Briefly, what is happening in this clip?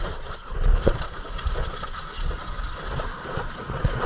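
Wind buffeting the camera microphone in a low, gusty rumble, with a hooked salmon splashing and thrashing at the water's surface.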